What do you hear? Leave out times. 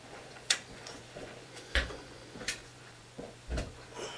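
Scattered, irregular clicks and knocks from someone moving about and handling things off-camera.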